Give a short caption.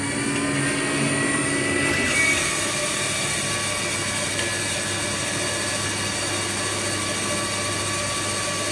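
Desktop 3D printer's stepper motors driving the axes to their home positions.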